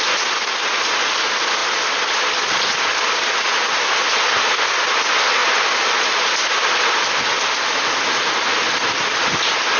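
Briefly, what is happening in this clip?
Thunderstorm with heavy rain and wind gusting to about 47 mph.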